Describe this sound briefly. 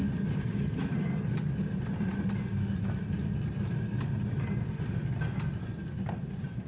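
Narrow gauge pump trolley rolling along the rails as its handle is pumped.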